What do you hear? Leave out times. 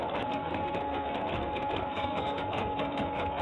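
Stone-laying machine running steadily: the engine and hydraulics keep up a steady whine while the chain conveyor rattles fast and evenly as it drags rocks up its ramp.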